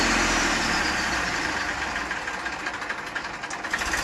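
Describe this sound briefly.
Massey Ferguson 241 DI tractor's Simpsons three-cylinder diesel engine running just after a cold start.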